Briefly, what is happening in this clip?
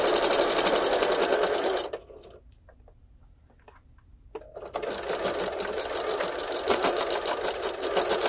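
Necchi electric sewing machine stitching through layers of pillow fabric with a fast, steady needle rhythm.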